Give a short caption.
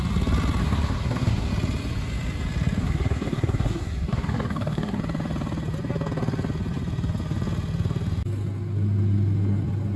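Asphalt paving machinery running.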